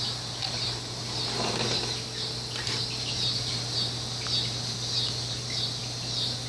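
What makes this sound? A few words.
insects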